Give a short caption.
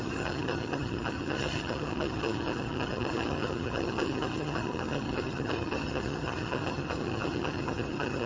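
A train running along the track: a steady rumble with many small, irregular clicks and rattles from the wheels and cars.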